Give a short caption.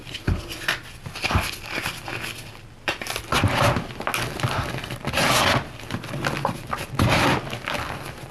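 Hands crumbling and squeezing crispy chunks of gym chalk and cornstarch, and sifting the powder through the fingers. It makes an irregular run of soft crunches and crackles, with sharper crunches now and then.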